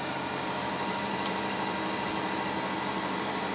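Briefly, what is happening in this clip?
Electric motor driving a generator rotor at about 750 rpm, running steadily with a hum made of several steady tones.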